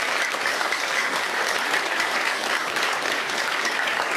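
Audience applauding steadily, the many claps blending into an even clatter.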